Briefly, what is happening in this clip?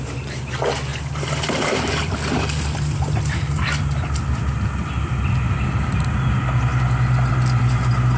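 A motor engine running steadily.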